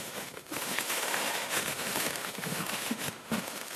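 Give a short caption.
Plastic bubble wrap crinkling and rustling in irregular bursts as it is stuffed into a cardboard box.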